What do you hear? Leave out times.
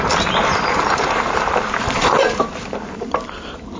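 Engwe M20 fat-tyre e-bike rolling slowly over rough ground.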